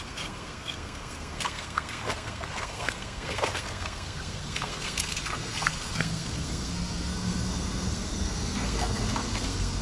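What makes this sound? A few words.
engine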